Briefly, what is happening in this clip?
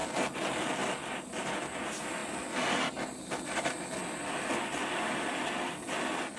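Handheld gas torch burning with a steady rushing hiss as its flame heats a steel shrink-fit endmill holder.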